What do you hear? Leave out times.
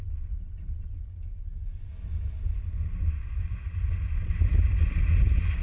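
Toyota Tacoma driving on a dirt trail, heard from a camera mounted on the outside of the truck: a steady low rumble of wind on the microphone mixed with engine and tyre noise.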